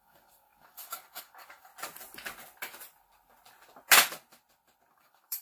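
Plastic packaging rustling and clicking as a vinyl Funko Pop figure is worked out of its box by hand, with one sharp, louder crackle about four seconds in.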